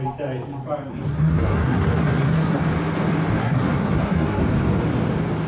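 Small river car ferry's engine running with a steady low drone, coming in about a second in.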